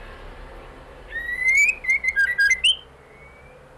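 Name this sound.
white-rumped shama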